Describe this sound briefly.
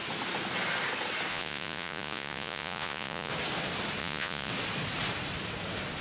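Freight cars of a slow manifest train rolling past: steel wheels clicking over rail joints amid a steady rolling noise.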